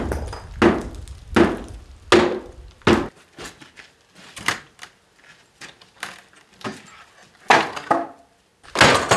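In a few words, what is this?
wood knocks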